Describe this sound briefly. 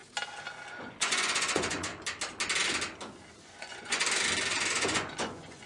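Manual chain hoist being worked by hand to lift a load.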